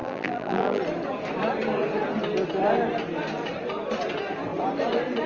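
Many people chattering in a busy market, overlapping so that no single voice stands out. Over it come scattered short, sharp scrapes and clicks of a knife blade working on a large rohu fish on a wooden chopping block.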